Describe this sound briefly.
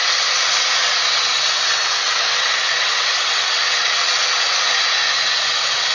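Handheld electric sander with a round sanding pad running steadily on a solid jackfruit (langka) wood door: a steady motor whine over the hiss of the abrasive on the wood.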